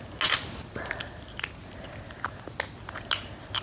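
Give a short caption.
Irregular small clicks and taps of small plastic toy pieces being handled by hand.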